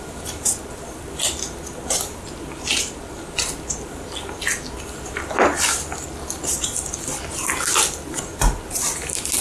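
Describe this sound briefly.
Bread dough enriched with cream being kneaded by hand in thin plastic gloves on a wooden board, with softened unsalted butter being worked into it.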